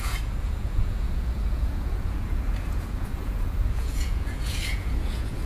Watermael-Boitsfort - Cité-jardin Floréal Garden City